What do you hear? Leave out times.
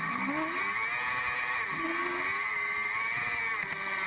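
Car-cross buggy's engine heard from inside the cockpit, running hard on a dirt track.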